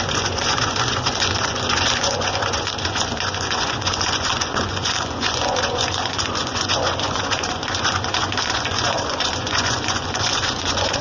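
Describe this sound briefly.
Mice scurrying and rustling through dry leaf and paper bedding: a faint, continuous crackle of tiny scratches and crinkles.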